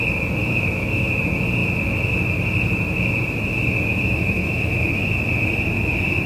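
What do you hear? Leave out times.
Chorus of crickets chirping steadily, one unbroken high-pitched trill.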